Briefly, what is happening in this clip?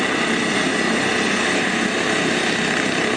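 Airbus helicopter with a ducted tail rotor running on the ground, rotors turning: a loud, steady rotor and turbine sound with several high whining tones.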